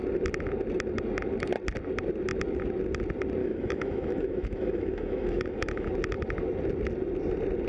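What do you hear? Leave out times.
Wind and road noise on a bicycle-mounted GoPro Hero 3+ during a road race: a steady muffled rush with frequent irregular clicks and rattles.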